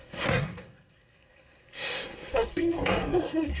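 A kitchen cupboard door knocks shut sharply about half a second in. After a break, a steady sizzle of bacon frying in the pan comes in, with a second sharp knock about two and a half seconds in.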